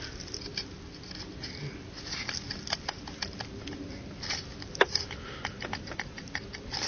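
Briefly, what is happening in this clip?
Scattered clinks, knocks and scrapes of metal parts being handled while a Copeland refrigeration compressor is taken apart.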